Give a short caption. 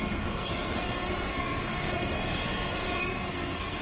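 Double-stack intermodal freight cars rolling past at speed: a loud, steady rumble of steel wheels on rail, with a thin high whine held over it throughout.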